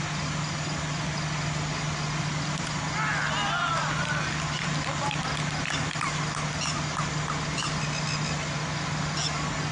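Open cricket-ground sound through the stream camera's microphone under a steady low hum: a player's shout about three seconds in, then a quick run of sharp claps or clicks over the next few seconds.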